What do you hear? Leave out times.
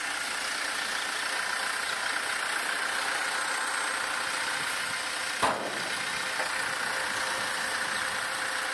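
Caterpillar 416E backhoe loader's diesel engine running steadily under work as the front loader bucket is raised and tipped into a dump truck.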